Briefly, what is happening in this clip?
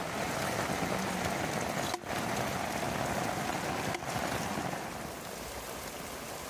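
Heavy rain falling in a steady downpour.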